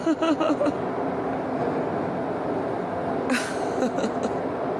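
A person laughs briefly near the start and makes another short vocal sound about three and a half seconds in, over steady background noise.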